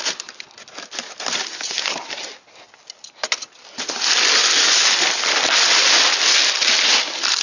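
Scissors and a cardboard box being handled, with scattered clicks and short rustles as the box is cut open. About three and a half seconds in, loud continuous rustling and crumpling as brown kraft packing paper is pulled out of the box.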